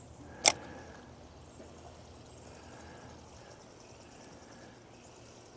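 A single sharp click about half a second in, over a faint, steady outdoor background.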